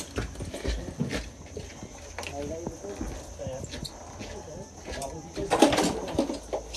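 Indistinct low voices with scattered knocks and handling noise. The loudest sound is a short burst about five and a half seconds in.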